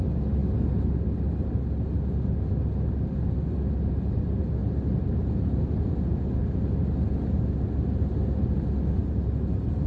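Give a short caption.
Steady cabin roar of an Airbus A321 climbing out after takeoff, heard inside the cabin over the wing: the jet engines and rushing air make a deep, even rumble with a faint steady hum on top.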